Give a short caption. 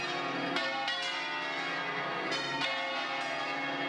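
Several church tower bells, swung electrically, ringing a solemn peal: strikes follow one another rapidly and overlap, leaving a continuous wash of ringing tones.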